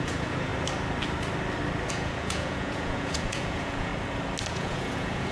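Ski pole tips clicking on asphalt as roller skiers skate toward the microphone: scattered sharp clicks over a steady hiss, the loudest ones near the end.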